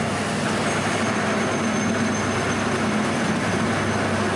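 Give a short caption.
1M61P metal lathe running steadily, its three-phase motor fed from single-phase 220 V through run capacitors, with a constant motor and gearbox hum while the spindle turns a metal tube under the cutting tool.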